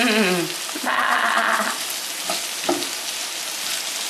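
Two sheep-like bleats sound over a skillet of vegetables sizzling. The first "baa" falls in pitch. The second, about a second in, is louder, held level and quavering. A few faint clicks of stirring follow.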